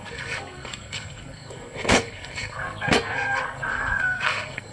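Chickens clucking and a rooster crowing in the background. Two sharp knocks about a second apart, about two and three seconds in, are the loudest sounds.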